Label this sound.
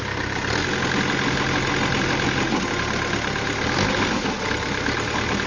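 tractor engine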